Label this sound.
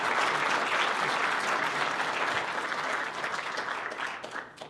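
applause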